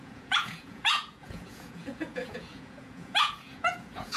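A pug barking: two short barks about half a second apart, then three more in quick succession about three seconds in.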